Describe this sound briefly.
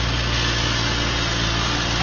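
Steady idling diesel-engine sound from a radio-controlled construction model.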